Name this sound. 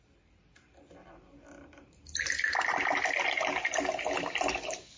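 liquid pouring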